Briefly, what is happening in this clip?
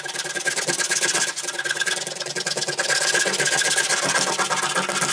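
Hand-sanding a heat-treated steel knife blade with sandpaper on a wooden backing block.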